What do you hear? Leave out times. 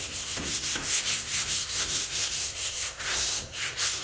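Sandpaper rubbed by hand over the dried sealer coat on a wooden nightstand, in quick back-and-forth strokes.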